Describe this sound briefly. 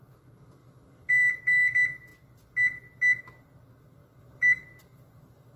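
Whirlpool range's control panel beeping as its keypad buttons are pressed to set the timer to 25 minutes.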